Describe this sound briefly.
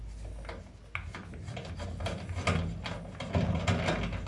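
Screwdriver with an 8 mm socket tip turning out the screws that hold an oven heating element.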